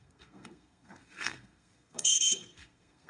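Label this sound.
electronic buzzer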